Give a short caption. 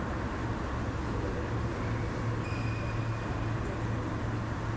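Badminton rally: racket strings striking the shuttlecock as a few sharp cracks, and short high squeaks of shoes on the wooden court floor, over a steady low rumble.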